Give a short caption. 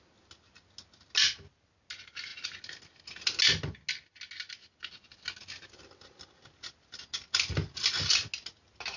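Metal clinking, rattling and scraping as a phonograph motor's mainspring barrel is handled and worked at with a hand tool to get the spring out. The sound is irregular.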